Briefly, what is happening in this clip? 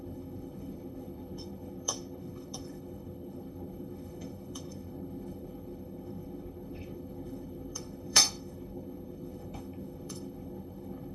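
Knife and fork clinking and scraping on a plate as the skin is peeled off grilled eggplants: scattered light taps, with a few sharper clinks. A steady low hum runs underneath.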